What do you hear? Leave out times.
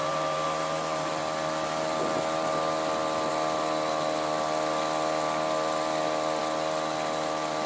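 Mercury 3.3 two-stroke outboard motor running steadily at an even pitch, a new engine being run in.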